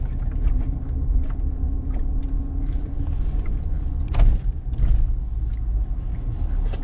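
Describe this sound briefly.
Steady low rumble with scattered sharp clicks and knocks, and a faint hum in places.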